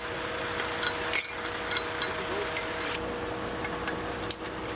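An engine runs steadily with a constant droning hum, with a few short metallic clinks on top.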